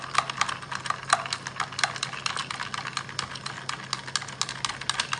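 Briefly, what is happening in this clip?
A metal spoon stirring ice cubes and watermelon pieces in a drinking glass, with fast, continuous clinking of spoon and ice against the glass.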